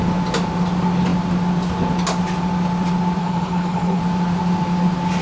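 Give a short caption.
Inside a tram.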